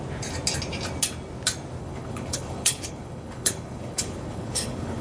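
Irregular sharp metallic clicks and clinks, about ten of them, as the halo antenna's mounting bracket hardware is tightened down on the metal mast.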